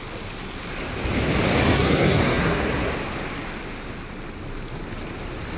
In a small port, Sound of the waves, Very hot days